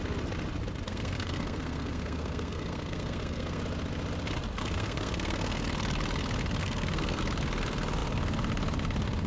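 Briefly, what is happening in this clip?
1920s Harley-Davidson motorcycle engine on a homebuilt light airplane, started by hand-propping.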